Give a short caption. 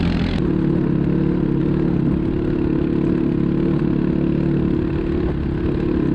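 ATV engines running under way.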